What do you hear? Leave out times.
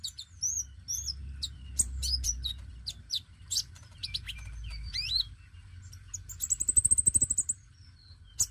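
Male sunbird singing: a long run of rapid, high, thin chirps and twittering trills in quick changing phrases.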